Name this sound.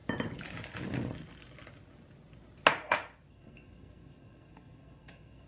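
pouring food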